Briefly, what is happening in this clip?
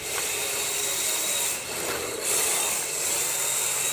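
HPI Sprint 2 Sport RC drift car running on concrete: its electric motor whines up again and again with the throttle while the hard drift tyres scrub and hiss as they slide, in long runs broken by brief lifts off the throttle.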